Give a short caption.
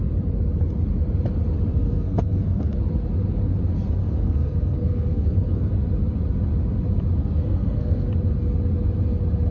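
Steady cabin noise inside an Airbus airliner in flight: a loud, even rumble of engines and rushing air.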